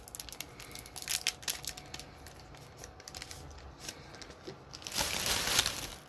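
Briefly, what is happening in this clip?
Hockey trading-card pack wrapper being crinkled and torn open by hand.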